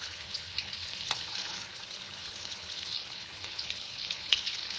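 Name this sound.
deep frying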